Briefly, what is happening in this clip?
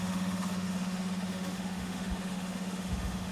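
JAGKING JK-5330D direct-drive industrial sewing machine running at a steady speed, stitching a zipper onto a leather strip.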